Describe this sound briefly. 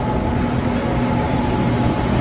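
Steady hum and fan noise of KTX high-speed trains at a station platform: a low drone with a faint steady high tone above it.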